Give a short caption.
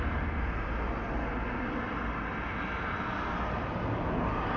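Steady low background rumble with an even hiss, like distant road traffic; the foraging curlew makes no calls.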